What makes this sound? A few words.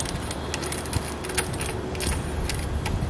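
screw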